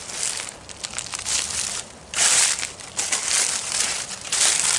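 Footsteps crunching through dry leaf litter on a forest floor, a crackling crunch with each step, about one step a second.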